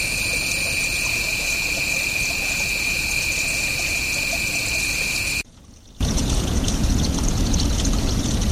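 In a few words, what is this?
insects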